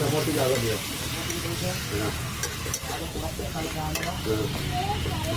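Chicken pieces sizzling in a metal kadai over a wood fire while a spatula stirs them, with a steady frying hiss and scattered sharp clinks and scrapes of the spatula against the pan.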